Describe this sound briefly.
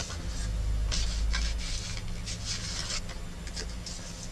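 Card stock being handled and slid on a sliding-blade paper trimmer, with the blade scraping through the card to shave off a thin strip; light clicks, paper rustling and a low thud from handling on the desk.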